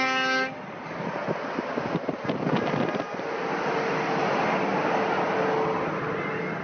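A single horn blast, about half a second long, comes just under half a second in. It is followed by the heavy drone of a Scania V8 lorry and its tyres as it passes close alongside at motorway speed, with a held tone running through the second half.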